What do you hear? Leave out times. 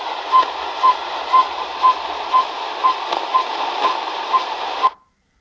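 CODAR long-range HF ocean surface radar received on a shortwave radio in AM mode at 13,495 kHz.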